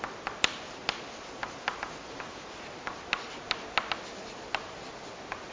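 Chalk writing on a blackboard: a string of faint, irregular taps and short scratches as the chalk strikes and drags across the board.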